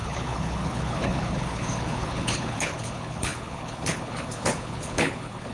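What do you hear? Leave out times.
Band sawmill working.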